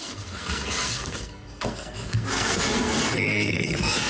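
Handling noise as the metal rack unit is touched and shifted on its cardboard box: rubbing and scraping, with a couple of soft knocks about two seconds in.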